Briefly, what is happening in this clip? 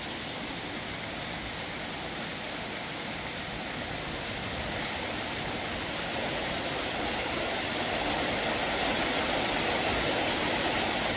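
Small waterfall pouring over a boulder and splashing into a shallow pool.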